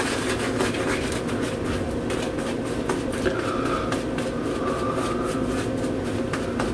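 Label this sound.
shaving brush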